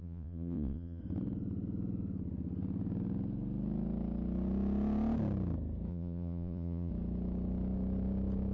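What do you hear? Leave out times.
Suzuki V-Strom 650's V-twin engine under way.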